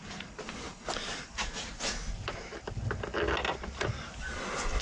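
Light handling noises from a gloved hand working around a car battery in an engine bay: a string of small, scattered clicks and light knocks with faint rustling, a few of them a little louder about three and a half to four seconds in.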